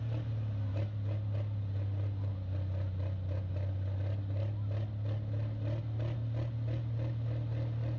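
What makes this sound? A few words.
tractor engine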